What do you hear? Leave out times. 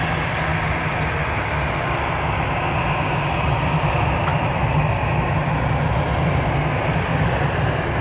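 Airbus A320-200 jet engines running at low power as the airliner rolls slowly along the runway after landing: a steady roar with a low hum underneath.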